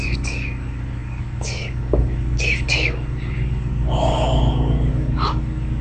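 A person whispering faintly, in short hissy breaths with no clear words, including a longer breathy whisper about three and a half seconds in. A steady low hum runs underneath.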